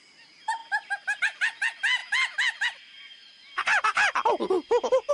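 Macaque giving rapid runs of short, high alarm calls, each rising and falling in pitch: a first run of about a dozen, then a louder second run starting about three and a half seconds in.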